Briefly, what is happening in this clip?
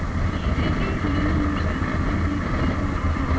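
Ride noise from a motorcycle at road speed: the engine running under a steady low rush of wind and road noise.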